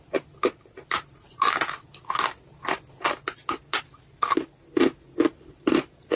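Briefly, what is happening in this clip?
Hard, crumbly pink chalk bitten and chewed close to the microphone.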